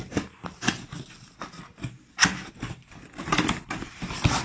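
Cardboard box of carbon-steel cake molds being opened and handled: an irregular run of clicks, taps and scrapes as the flaps are worked and the box is tipped, with a few sharper knocks about two and a half and three and a half seconds in and at the very end.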